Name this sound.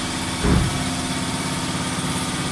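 welding machine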